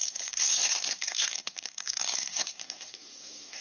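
Baseball card pack wrapper being torn open and crinkled in the hands. The crackling is loudest in the first couple of seconds and dies down to faint rustling near the end.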